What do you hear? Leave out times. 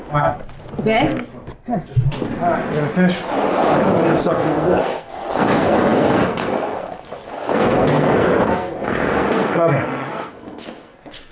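Indistinct voices in short bursts with pauses between, while a Can-Am Maverick X3 side-by-side is pushed by hand.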